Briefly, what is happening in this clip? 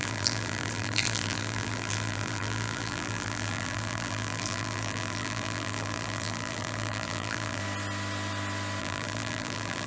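Aquarium air pump humming steadily as it drives a sponge filter.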